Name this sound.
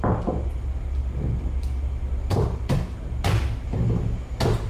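ice pick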